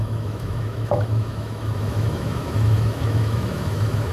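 Chopped onions sizzling softly in hot oil in an aluminium karahi, just beginning to colour, over a steady low hum. A wooden spoon gives one light knock against the pan about a second in.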